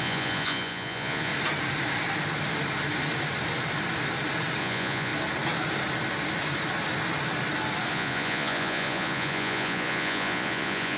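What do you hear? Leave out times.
Continuous stainless-steel onion frying machine running: a loud, steady machinery hum and rush.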